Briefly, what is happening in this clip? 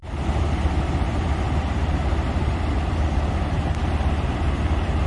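Hind combine harvester running while cutting mung beans, heard from the operator's seat: a loud, steady drone of engine and machinery.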